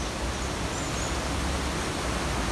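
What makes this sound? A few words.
wind noise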